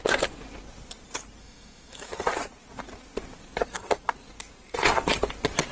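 Plastic trading-card pack wrapper crinkling and being torn open by hand, in scattered sharp crackles. The crackles are loudest just after the start and come again in a cluster near the end, with a short rasp of tearing in the middle.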